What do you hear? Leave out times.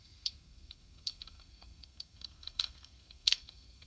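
Hard plastic parts of a DX Kerberos Voyager robot toy clicking and knocking lightly as it is handled and turned over, in scattered, irregular clicks.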